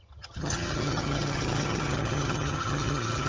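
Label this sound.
motorbike engine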